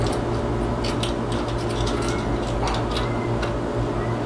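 Scattered small clicks and scrapes, about eight of them with the sharpest near the end, as the wire leads of a fan capacitor are worked into the slots of a power strip socket, over a steady low hum.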